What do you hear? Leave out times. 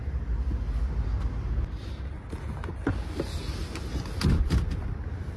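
Sharp plastic-and-upholstery knocks from a Volvo V90 Cross Country's rear seatback as its release tab is pulled and the backrest is folded flat.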